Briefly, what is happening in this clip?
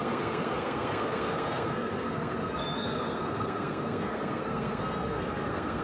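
Steady drone of vehicle engines and machinery in a large terminal hall, carrying two constant humming tones.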